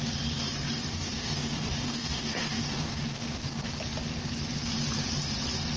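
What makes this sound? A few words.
deep frying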